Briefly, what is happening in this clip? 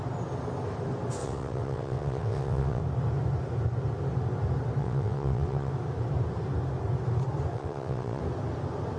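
Cabin sound of an MTR East Rail Line R-train under way.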